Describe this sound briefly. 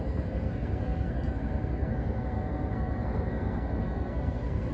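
GEU-20 (GE U20C) diesel-electric locomotive running steadily, heard from the walkway beside its engine compartment.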